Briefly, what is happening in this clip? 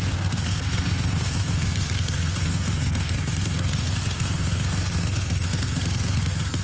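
Single-cylinder engine of a 1999 Honda Titan motorcycle, a Titan 150 engine stroked out to 273 cc, running steadily at a constant engine speed through an aftermarket KS Racing exhaust muffler.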